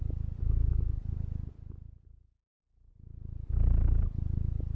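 Cat purring: a steady low pulsing in breath-long stretches that fades out about two and a half seconds in, then starts again after a short silence.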